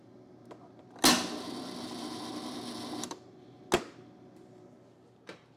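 Ice dispenser's cube/crush mechanism on a Frigidaire side-by-side freezer working as cubed ice mode is selected: a sudden clunk about a second in, about two seconds of steady mechanical running, then a single sharp click.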